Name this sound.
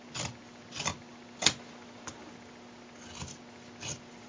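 scissors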